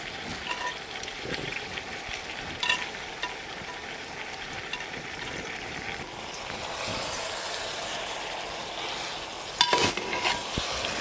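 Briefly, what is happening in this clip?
Country-chicken pieces frying in oil in an aluminium pot, a steady sizzle with scattered clinks of a utensil against the pot.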